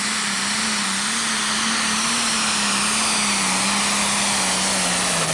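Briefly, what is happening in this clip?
Pro Stock pulling tractor's turbocharged diesel engine at full power, pulling the sled with a steady high engine note.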